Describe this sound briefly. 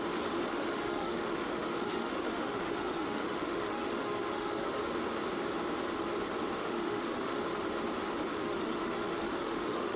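1952 Bullard Cutmaster vertical turret lathe running with a steady hum from its 30 horsepower main motor and drive while the table is brought back down to low speed.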